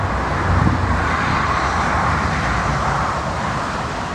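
Airbus A380 jet airliner on its landing approach: the steady rush of its jet engines and airframe close by, easing slightly near the end.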